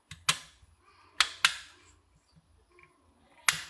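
Bonnet and doors of a 1/24 scale die-cast Rolls-Royce Phantom model being pressed shut by hand. Four sharp clicking snaps are heard, two of them in quick succession about one and a half seconds in.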